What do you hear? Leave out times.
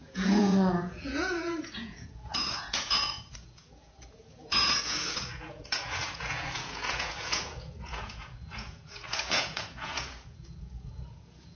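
Handling noises on a concrete floor: scattered clicks and clinks of a small metal padlock, and rustling of a plastic bag.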